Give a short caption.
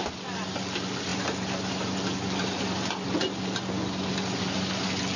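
Chicken pieces with ginger and spring onion deep-frying in a wok of hot oil, a steady sizzle, with a metal ladle stirring and clicking against the wok. A steady low hum runs underneath.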